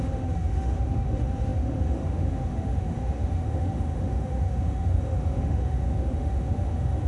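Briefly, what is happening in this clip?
Cab interior of a Bombardier Traxx BR 186 electric locomotive running at speed.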